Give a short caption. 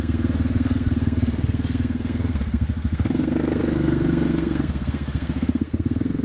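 Yamaha Grizzly 700 ATV's single-cylinder engine running under load as the quad crawls up a rocky stream bed, its revs rising and falling.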